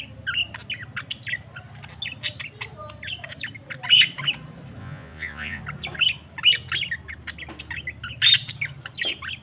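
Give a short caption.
Budgerigars chattering.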